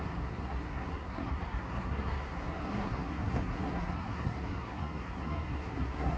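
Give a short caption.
Tokyo Metro 16000 series electric train running along the line, heard from inside a car: a steady rumble of wheels on rail with clicks over rail joints.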